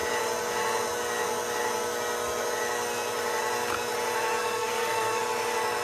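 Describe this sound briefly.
Electric kitchen mixer running at a steady speed with an even motor whine, blending cornbread batter.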